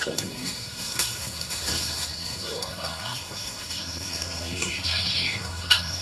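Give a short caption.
Farmyard fowl, chickens and guinea fowl, calling now and then over a steady high-pitched drone.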